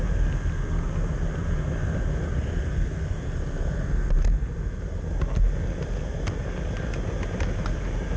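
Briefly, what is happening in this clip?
Steady low rumble of an HO-scale model train rolling along its track, picked up by a camera riding on the train. A few sharp clicks and knocks stand out.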